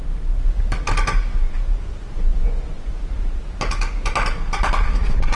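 Paintball markers firing: a few quick pops about half a second in, then a rapid string of pops from about four seconds on.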